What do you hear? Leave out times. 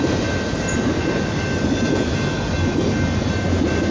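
A Union Pacific double-stack container train's cars rolling past, their wheels rumbling on the rails without let-up. A steady high whine runs through it.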